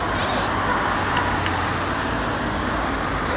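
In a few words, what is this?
street ambience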